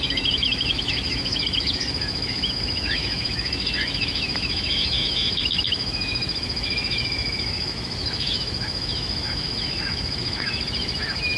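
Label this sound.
birds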